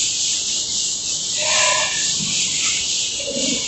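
Chalkboard being wiped with a duster, a soft steady hiss. A short animal call sounds about two seconds in and a lower call near the end.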